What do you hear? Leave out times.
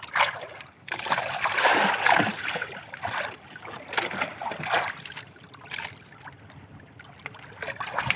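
Seawater splashing and sloshing against the hull and outrigger float of a small drifting boat, in uneven surges.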